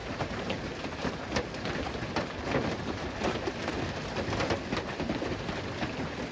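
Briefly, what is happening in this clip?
Large hailstones pelting parked cars and the gravel ground in a heavy hailstorm: a dense, unbroken clatter of countless small impacts, with sharper individual hits standing out throughout.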